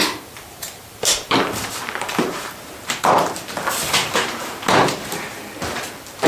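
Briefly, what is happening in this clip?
A cardboard shipping box being unpacked: plastic packing straps pulled off and cardboard and packaging handled, with scattered sharp clicks and knocks and stretches of rustling and sliding.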